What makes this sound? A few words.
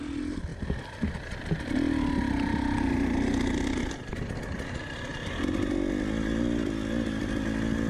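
dirt bike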